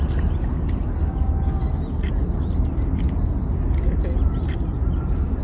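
Outdoor park ambience: a steady low rumble with scattered short bird chirps and a few faint clicks.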